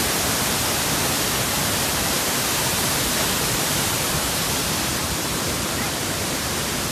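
Waterfall in full flow: a steady, loud rush of water falling and churning into the pool below.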